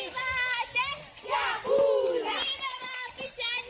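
A group of children shouting and calling out together in high voices, several at once, with footsteps on brick paving as they run.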